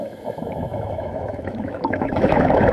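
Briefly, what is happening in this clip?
Scuba diver breathing underwater through a regulator.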